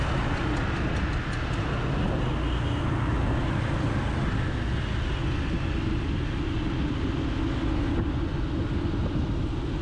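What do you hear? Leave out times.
Steady street traffic noise from passing vehicles.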